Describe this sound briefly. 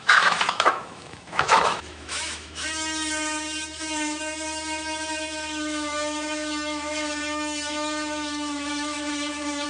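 A flat trowel scraping cement-based feather-finish floor patch across a wooden subfloor in repeated strokes.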